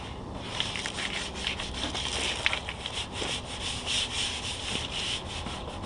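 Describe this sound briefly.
Transfer tape being peeled slowly back off a freshly applied vinyl decal.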